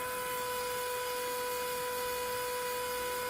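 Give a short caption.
Bohning cresting machine's electric motor running at a steady speed, spinning a wood arrow shaft in its chuck: an even hum with a higher whine over it.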